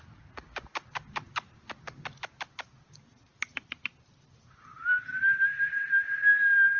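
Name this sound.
squirrel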